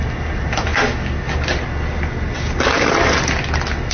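Plastic fish bag crinkling as it is handled, with a sharp tap about a second in and a longer, louder crinkle near three seconds, over a steady low hum.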